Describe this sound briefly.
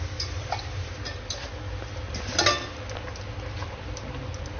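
Sliced vegetables dropped by hand into a stainless steel pot of leaves: light rustles and small scattered clicks over a steady low hum.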